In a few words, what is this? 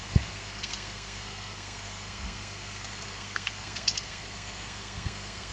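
mouse click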